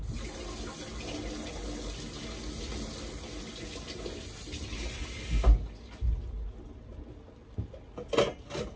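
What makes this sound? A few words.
tap, slicer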